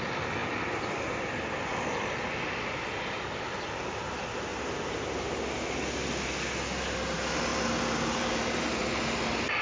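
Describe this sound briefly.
Bombardier Dash 8-Q200 twin-turboprop airliner with both engines and propellers running as it taxis.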